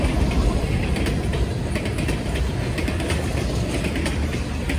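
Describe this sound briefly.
Freight train rolling past: steel wheels clicking over rail joints under a steady rumble and rattle of hopper and tank cars.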